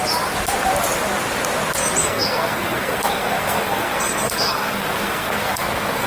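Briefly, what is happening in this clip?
Outdoor ambience of distant visitors' voices.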